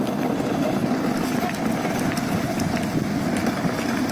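Footsteps on a paved path, faint regular steps over a steady low outdoor rumble.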